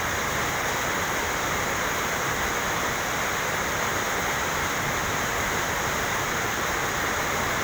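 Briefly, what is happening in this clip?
Steady rush of river water spilling over a weir.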